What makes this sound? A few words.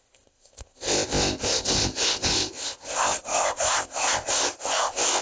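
hand saw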